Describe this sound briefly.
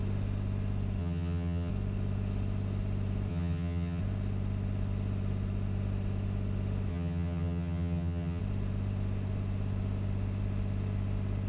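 Cabin sound of a motorhome's 5.9 Cummins inline-six diesel running at a steady cruise: a loud, even low hum that holds the same pitch throughout, with road noise over it.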